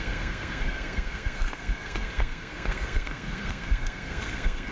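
Wind buffeting the microphone in uneven gusts, over the steady hiss of shallow surf washing across sand.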